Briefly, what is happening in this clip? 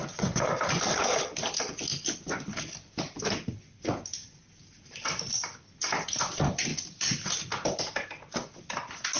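Irregular clicks, taps and clatter of a screwdriver, screws and hard plastic engine parts being handled in an engine bay as a plastic part under the intake manifold is unscrewed and worked loose.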